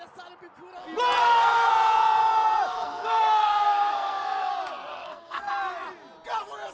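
A group of men yelling together in celebration as a goal goes in: two long, held shouts, the first starting about a second in, followed by shorter excited calls.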